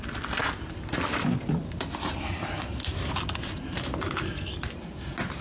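Plastic jug of engine oil being handled: scattered clicks, crinkles and scrapes, with a sharp click near the end.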